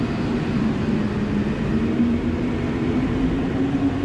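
Metro train at an underground station platform, running with a steady rumble and a low hum that dips in pitch around the middle and rises again toward the end.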